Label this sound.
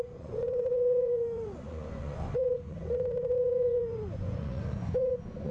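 dove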